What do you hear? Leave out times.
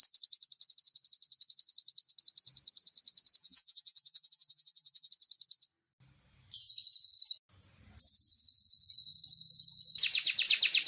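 Caged songbirds singing long, rapid, high-pitched trills, in several spliced takes that start and stop abruptly.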